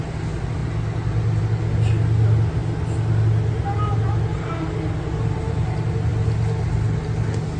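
A steady low rumble, deep and continuous, with faint traces of voices partway through.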